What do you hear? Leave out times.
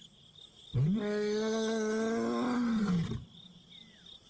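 A young male lion roaring.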